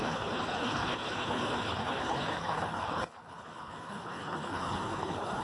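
Wind buffeting the phone's microphone over an idling diesel semi truck. The noise drops sharply about three seconds in, builds again, and cuts off abruptly near the end as the phone moves into the cab.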